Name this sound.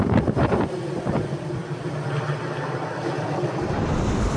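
helicopter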